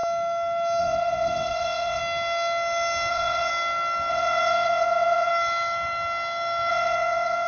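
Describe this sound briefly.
Federal Signal Thunderbeam RSH-10 warning siren sounding its steady alert signal: one held pitch with a bright stack of overtones, swelling and dipping slightly in loudness.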